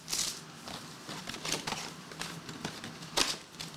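Foil-wrapped trading-card packs crinkling as they are taken out of an opened cardboard hobby box and stacked, in a few short rustles, the loudest near the end.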